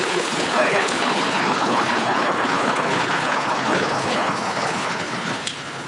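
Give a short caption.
Outdoor city street noise.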